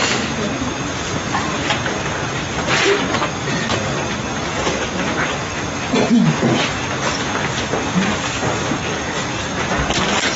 Tangara, MG, Brasil - Mass for Sao Sebastian, during the night, outisde
Mass for Sao Sebastian, outside during the night, in the countryside of Minas Gerais (Brasil). A group of 30 people (approx.) praying and singing for the celebration of Sao Sebastian during the night of 18th of January 2019 in the Tangara Community in Minas Gerais (Brasil).
Recorded by an Ambeo Smart Headset by Sennheiser
GPS: -20.1160861, -43.7318028
Rio Acima - MG, Brazil, 18 January, 20:00